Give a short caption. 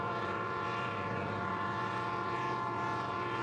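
Diesel locomotive of a passenger train running under steady power, its engine giving an even, unchanging drone with many overtones.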